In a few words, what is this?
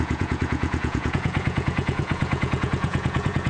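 motorcycle exhaust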